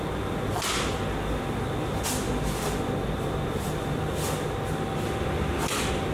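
Sharp snaps from a child's taekwondo poomsae movements, his kicks and stances on a foam mat: two loud ones, about a second in and near the end, and a few fainter ones between. Under them runs a steady room hum with a faint thin tone.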